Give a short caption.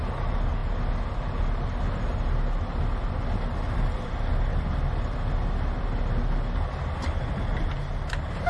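Semi-truck diesel engine running with a steady low rumble as the tractor eases the trailer to slide its tandem axles.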